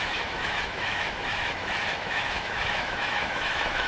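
Class 91-hauled InterCity 225 passenger train passing close at speed. Its coaches' wheels clatter rhythmically over the rails at about three to four beats a second.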